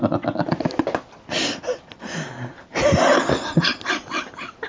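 Helpless laughter: a quick run of rhythmic laughing pulses at the start, then wheezing, gasping breaths as the laughing goes on.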